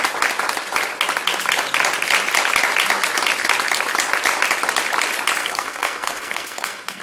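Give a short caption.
Audience applauding.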